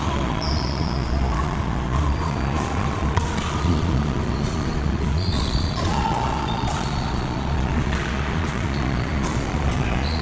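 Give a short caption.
Pickleball paddles striking hard plastic balls on many courts at once, a scatter of sharp pocks ringing around a large indoor arena, with brief sneaker squeaks on the hard floor. A steady low rumble and faint chatter run underneath.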